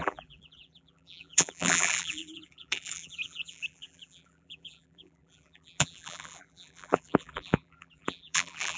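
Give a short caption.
Young chickens peeping in runs of short, high chirps while they scratch and peck in loose dirt and gravel, with scattered clicks and scuffs.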